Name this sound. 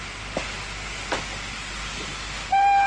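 train whistle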